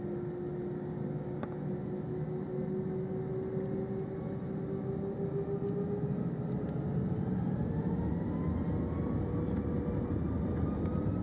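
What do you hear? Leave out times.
Airbus A321-200's jet engines spooling up for takeoff, heard from inside the cabin.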